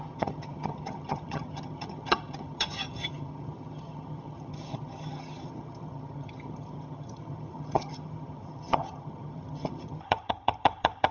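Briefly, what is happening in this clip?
Chef's knife chopping on an end-grain wooden cutting board: runs of quick, sharp knocks through capers.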